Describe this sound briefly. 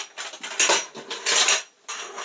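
Metal-tube stilt legs of a robot costume clanking and rattling as they are walked, a fast, irregular run of sharp metallic clinks and knocks at the joints and round metal feet on a concrete floor.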